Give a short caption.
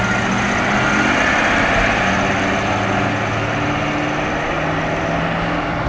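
2004 Ford Mustang Mach 1's 4.6-litre V8 running as the car drives past.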